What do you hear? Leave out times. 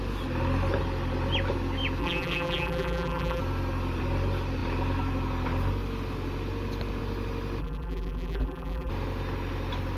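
JCB 3DX backhoe loader's diesel engine running steadily under load as the machine climbs a steep earth bank. A few sharp knocks are heard.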